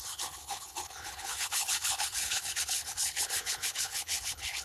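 A small brush scrubbing engine degreaser over a wet rocker cover, rubbing with quick back-and-forth strokes, several a second.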